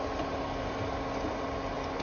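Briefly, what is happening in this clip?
Oil sizzling steadily around buns shallow-frying in a pan, over a steady hum, with a few light clicks as metal tongs turn the buns.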